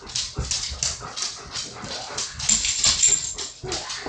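Pet dog panting quickly, about four breaths a second, with a thin, high squeak lasting about a second near the middle.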